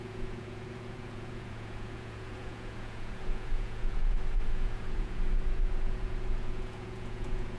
Sound effects > Objects / House appliances
Two electric fans in a garage. Recorded with a TASCAM DR-70D with external sE7 mics.
fans, garage